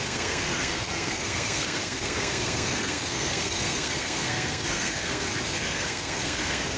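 Summer forest insects calling in a steady chorus with an uneven high pulsing and a faint short chirp that recurs every second or so.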